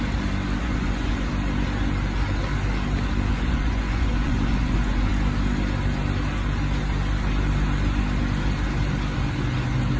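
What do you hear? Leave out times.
Steady motor hum of an electric fan running close by, with a constant low drone.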